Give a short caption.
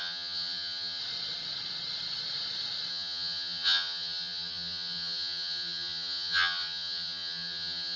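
Uhlenbrock Intellisound DCC sound decoder playing a steam locomotive through the small loudspeaker in the model's tender: a steady steam hiss with single exhaust chuffs that come closer together as the locomotive picks up speed.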